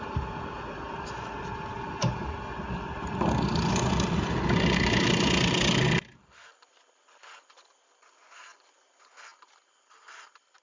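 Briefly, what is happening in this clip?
Drill press running, its bit cutting into a pine board to bore screw holes and counterbores for wooden plugs.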